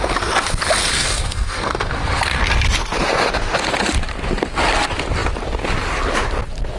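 Steady rushing noise with a heavy low rumble, like wind buffeting the microphone, mixed with scraping and knocks as an ice auger and fishing gear are handled on the snow.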